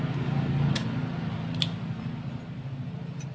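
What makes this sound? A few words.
knife cutting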